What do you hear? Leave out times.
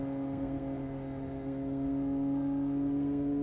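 Triumph Street Triple 765 RS's inline three-cylinder engine with a Racefit Growler full exhaust, cruising at steady revs.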